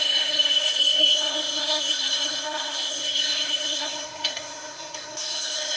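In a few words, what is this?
woodworking machine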